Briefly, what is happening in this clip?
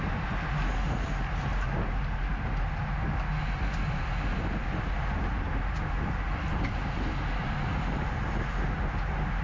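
Steady wind buffeting on a racing bicycle's action-camera microphone at about 25 to 30 mph, with road and tyre noise from the pack of road bikes around it.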